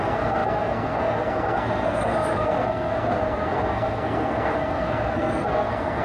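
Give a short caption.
JR East E233 series electric commuter train running at speed, heard from inside the car. There is a steady hum and rumble with a held whine at several even pitches, and occasional faint clicks.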